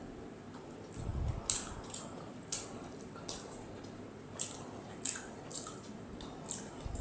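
Close, wet chewing and mouth smacking of a person eating rice and chicken by hand, picked up by a clip-on microphone: sharp, irregular smacking clicks about once a second.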